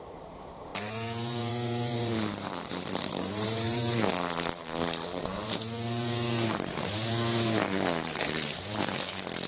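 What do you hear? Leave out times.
String-line grass trimmer (strimmer) cutting long, lush grass.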